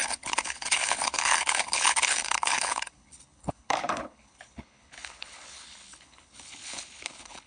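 Screwdriver scraping and raking loose granules of activated charcoal around the inside of a gas mask filter's metal canister, a rattling scrape full of small clicks for about three seconds. A short scrape about three and a half seconds in, then faint rustling.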